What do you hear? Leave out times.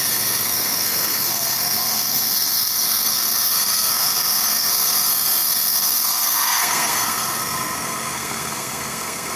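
8000 PSI waterjet cutting fibreglass duct liner.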